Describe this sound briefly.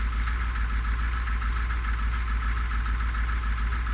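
Chevrolet 6.2 L diesel V8 idling steadily.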